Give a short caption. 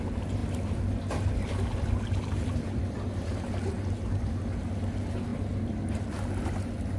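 A boat engine droning steadily at one unchanging pitch, with wind and water noise around it.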